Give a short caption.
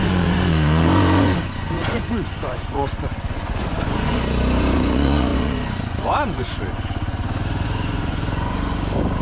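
Minsk X250 dirt bike's single-cylinder engine.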